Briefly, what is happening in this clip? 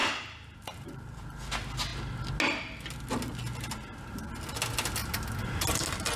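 Scattered clicks and knocks of hands working on a rusted steel truck crossmember under jack pressure.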